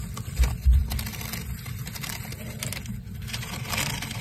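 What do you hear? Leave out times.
Mice scurrying and rummaging, faint light scratching and rustling.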